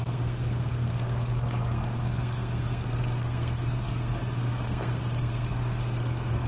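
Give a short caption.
A steady low hum underneath light play noises: a few sharp clicks and taps, and faint high tinkles of a small bell on a kitten's collar as the kittens bat at a paper strip.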